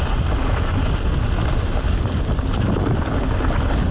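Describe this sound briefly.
Mountain bike riding a trail: a steady rush of wind on the camera's microphone over rolling tyre noise, with scattered small ticks and rattles.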